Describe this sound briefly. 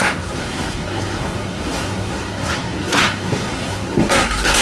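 Kitchen work with stainless steel pans of raw chicken.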